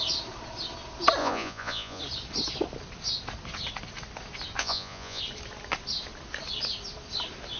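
Dobermann puppies play-fighting on tiles: their claws click and scrabble on the floor, with one brief, loud puppy yelp about one and a half seconds in. Short high chirps repeat steadily throughout.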